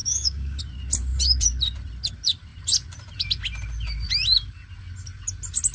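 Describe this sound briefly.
Caged male sunbird (konin) singing in a busy run of rapid high chirps and short whistles that slide up and down.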